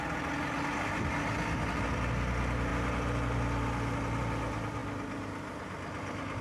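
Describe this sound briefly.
Volvo FL6 fire truck's turbocharged, intercooled diesel engine running.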